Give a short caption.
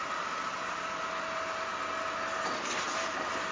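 Domestic pig squealing loudly in a series of long squeals with short breaks while it is being handled.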